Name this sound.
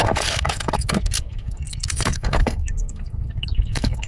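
hand tools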